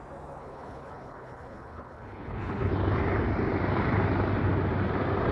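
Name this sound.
siren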